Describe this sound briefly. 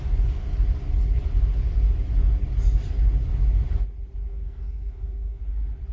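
Steady low rumble and drone of the car ferry Lilac's engines under way, carried through the ship's interior, with faint steady hum tones.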